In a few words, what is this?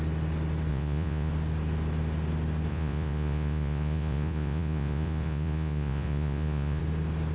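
airplane engine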